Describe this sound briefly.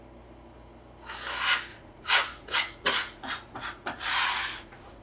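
A metal bench scraper and a hand scraping and sweeping flour and dough scraps off a wooden butcher-block worktable.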